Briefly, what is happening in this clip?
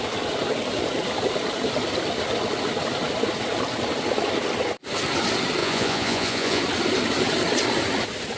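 Shallow forest stream flowing over rocks: a steady rush of running water.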